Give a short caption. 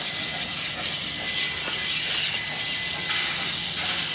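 NSW 36 class 4-6-0 steam locomotive running slowly with a train of carriages, giving a steady hiss of steam over a low rumble, with no distinct chuffing beat.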